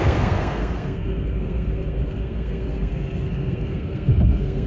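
Jet airliner engines running, a low steady rumble with faint whining tones, from a Boeing 737-800's CFM56 engines. A louder hiss in the first second stops suddenly at a cut. Two short low thumps come near the end.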